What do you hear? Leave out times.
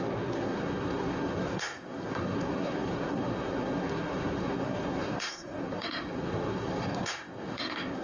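Blacksmith's hand hammer striking hot steel on an anvil while forging a small rivet.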